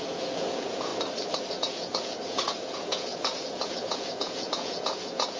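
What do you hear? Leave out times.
Metal ladle scraping and knocking against a wok as egg fried rice is stir-fried and tossed, over the steady rush of a high-powered gas wok burner.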